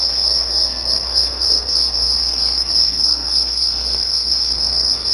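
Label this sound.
cricket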